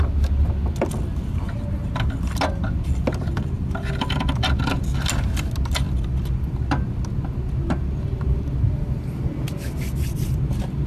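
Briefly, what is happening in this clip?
New alternator being worked into place by hand in a car's engine bay: irregular metallic clicks and knocks as its housing meets the brackets, with stretches of scraping and rubbing, over a low steady background rumble.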